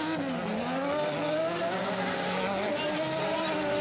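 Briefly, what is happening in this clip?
Several autocross buggy engines revving up and down as the cars race past on a dirt track, their pitches rising and falling and overlapping.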